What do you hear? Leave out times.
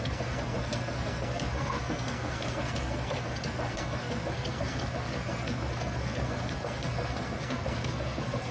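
Kenmore Ultra Fabric Care top-load washing machine running steadily.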